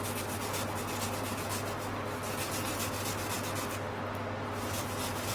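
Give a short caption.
Japanese mountain yam (yamaimo) grated by hand on a grater: a continuous, fast back-and-forth rasping rub, broken by a few short pauses.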